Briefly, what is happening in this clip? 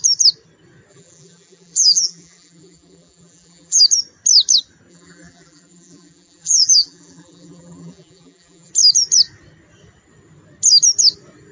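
White-eye (pleci) calling with short, high chirps.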